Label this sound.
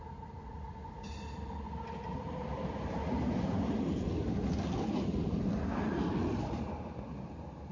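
tram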